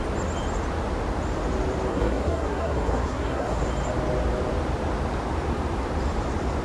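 Outdoor ambience: a steady low rumble, with faint, short, high chirps of small birds several times.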